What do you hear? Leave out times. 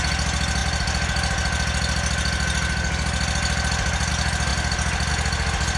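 Riding lawn mower's engine idling steadily, with a constant low drone and a thin steady whine over it.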